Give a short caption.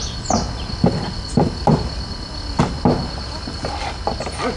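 Irregular knocks and thuds of hand brick-making work, bricks and clay handled on wooden moulds and boards, over a steady high insect buzz with occasional short high chirps.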